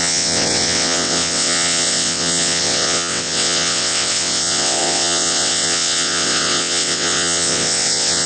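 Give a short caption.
Four-stroke brush cutter engine running steadily at working speed, its nylon trimmer line whirring as it cuts short grass along a concrete curb.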